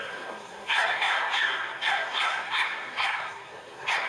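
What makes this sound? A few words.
dog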